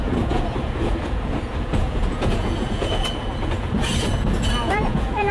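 Passenger train running, heard from inside the carriage: a steady low rumble with scattered sharp clicks from the wheels on the track, and a brief high squeal about three and a half seconds in. Voices start near the end.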